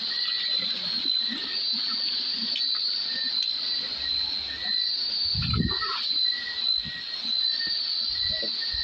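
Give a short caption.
Night insect chorus: a steady high-pitched trill.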